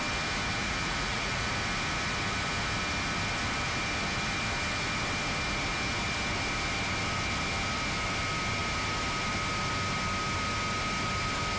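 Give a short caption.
High-performance catamaran powerboat running flat out at about 90 mph.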